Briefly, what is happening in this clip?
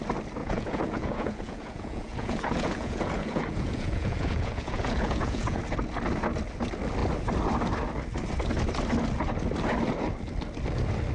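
Wind buffeting the microphone: a loud, irregular rush with a heavy low rumble and no steady engine tone.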